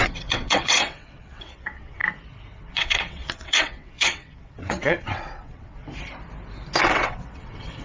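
Irregular light metallic clinks and knocks, a dozen or so short taps with a brief scrape about six and a half seconds in, as a motorcycle's aluminium swinging arm is handled and pushed up into place.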